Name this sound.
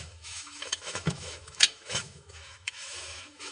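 repair tools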